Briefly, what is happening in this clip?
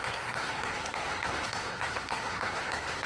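Spectators applauding.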